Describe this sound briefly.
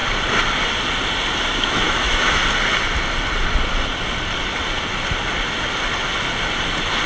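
Whitewater rapids rushing steadily around a kayak running through them, with a few louder splashes from the water and paddle against the hull.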